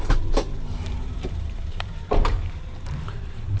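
Toyota Agya's doors being worked by hand: a few light clicks and one solid thump a little over two seconds in, over a steady low rumble.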